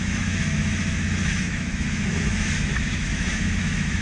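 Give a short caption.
A small fishing boat's engine running steadily while the boat is under way.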